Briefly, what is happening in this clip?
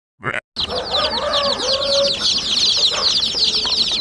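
A run of different animal calls edited one after another: a pitched call, a long stretch of fast high chirping.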